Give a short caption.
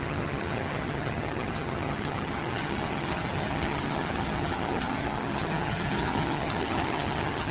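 Shallow surf washing in thin sheets over a flat sandy beach.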